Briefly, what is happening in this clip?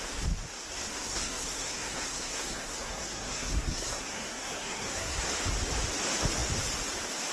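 Whitewater of a river rapid rushing, a steady dense hiss of water.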